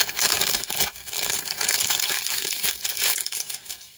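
Paper wrapper of a 1990 NFL Pro Set trading card pack crinkling and tearing as it is pulled open by hand along a tightly sealed seam. Irregular crackles, loudest in the first second, dying away about four seconds in.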